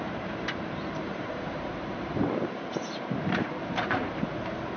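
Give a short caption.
JCB 3DX backhoe loader's diesel engine running under load as the backhoe digs soil.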